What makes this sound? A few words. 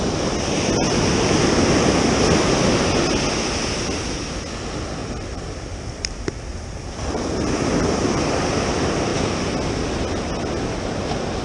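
ocean surf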